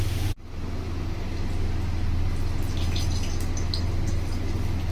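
Steady low mechanical hum, dropping out for an instant about half a second in. Around three to four seconds in come a few light clinks and crackles as dried red chillies go into hot oil in an iron kadai.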